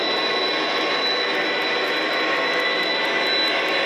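O scale MTH model diesel train running, its onboard speaker playing an MTH Proto-Sound 3.0 EMD SD40-2 diesel engine sound file over the rolling of the train along the track. A steady running drone with a constant high whine.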